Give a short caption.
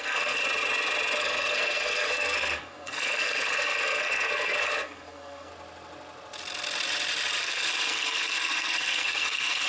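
Bowl gouge cutting the inside of a wooden bowl spinning on a lathe: a loud, hissing scrape of wood peeling away in long shavings.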